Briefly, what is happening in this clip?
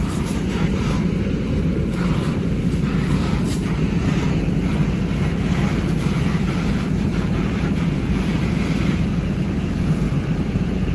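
Steady low drone of a fire engine's engine and pump running, with intermittent hiss and spatter of a hose stream hitting the burning car.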